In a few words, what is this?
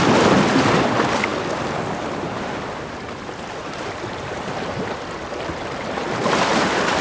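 waves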